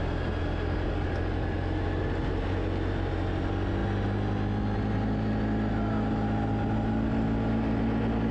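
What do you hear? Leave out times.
Tracker ATV engine running under way, its pitch climbing and dropping several times as it speeds up and slows, over steady noise.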